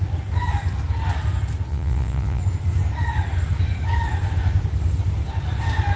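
Chickens calling, with a rooster crowing several times, over a low steady rumble that cuts off near the end.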